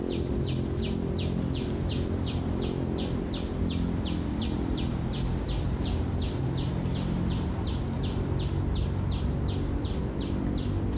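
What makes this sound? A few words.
animal call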